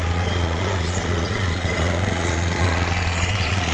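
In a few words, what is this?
vehicle engine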